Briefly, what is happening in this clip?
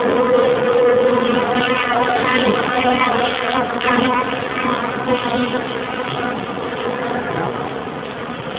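Honeybees buzzing around an open hive, with bees flying close past the microphone so that the hum wavers in pitch and swells.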